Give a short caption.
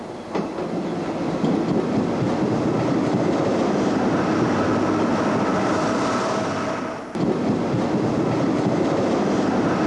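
Berlin S-Bahn electric train running into the station and along the platform.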